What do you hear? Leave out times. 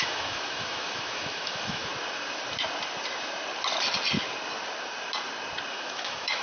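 Cooking utensils clicking and scraping against a frying pan as food is turned, in irregular sharp taps over a faint steady hiss.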